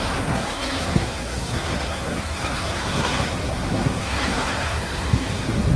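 Small waves sloshing against a concrete seawall and under a moored catamaran's hulls, with wind rumbling on the microphone.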